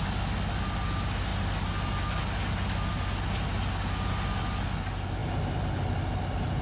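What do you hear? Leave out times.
A White 1210 corn sheller and its elevator running steadily with a tractor engine humming, loud and continuous.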